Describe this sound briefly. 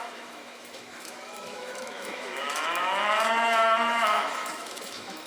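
Cattle mooing: two long moos.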